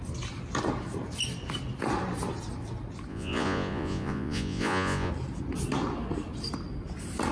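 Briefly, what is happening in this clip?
Tennis rally on an indoor hard court.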